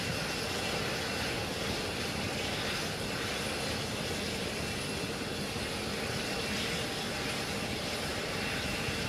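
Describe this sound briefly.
Jet engines running on an aircraft carrier's flight deck: a steady high whine over a continuous rushing roar.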